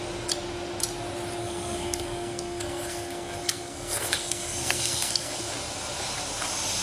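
A person chewing food, with scattered small clicks like chopsticks on a bowl, over a steady hiss.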